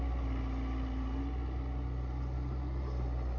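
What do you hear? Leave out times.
Kobelco SK100-1 excavator's diesel engine running steadily while it works.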